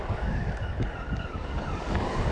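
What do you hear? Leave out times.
Spinning reel being cranked to bring in a hooked fish: its gears whir in a wavering whine that rises and falls with the turning of the handle. Heavy wind rumble on the microphone and surf run underneath, and the wind is the loudest part.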